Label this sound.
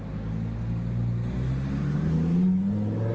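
sports car engine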